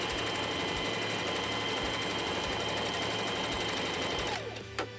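Electric domestic sewing machine running steadily as it stitches a seam through thick felt, then slowing with a falling pitch and stopping about four and a half seconds in, followed by a click.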